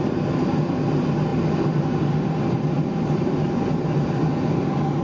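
Steady running noise of a vehicle: a loud, even rumble with a low hum that holds unchanged.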